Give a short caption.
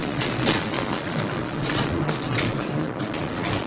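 Paper sandwich wrapper rustling and crinkling as it is handled, in scattered short crackles.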